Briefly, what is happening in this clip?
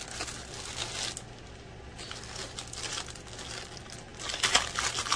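Packaging crinkling and rustling as a stationery subscription pack is opened and its contents handled.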